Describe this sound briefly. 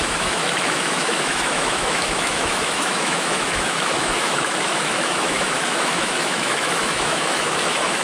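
Shallow rocky river flowing over and between boulders: a steady, even rush of water.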